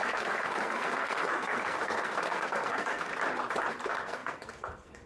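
Audience applauding, the clapping thinning out and dying away about four and a half seconds in.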